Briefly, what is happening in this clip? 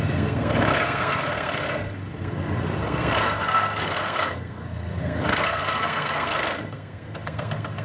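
Heavy engine of an excavator-mounted sheet-piling rig running with a steady low drone.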